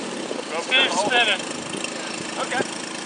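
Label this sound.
snowmobile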